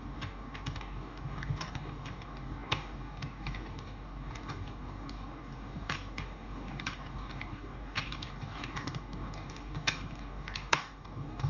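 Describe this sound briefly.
Fingers and fingernails picking and peeling at the plastic layers of an L.O.L. Surprise ball, making small irregular clicks and taps.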